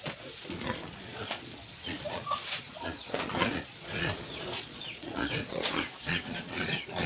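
A sow grunting in short, irregular calls, excited at being fed napier grass.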